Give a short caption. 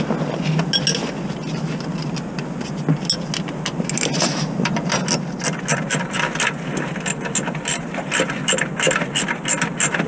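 Metal tools clink and knock now and then.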